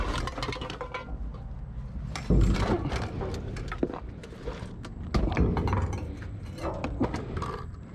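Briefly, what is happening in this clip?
Irregular clattering, rustling and clinking of discarded items being handled and shifted about in a dumpster, with several sharper knocks along the way.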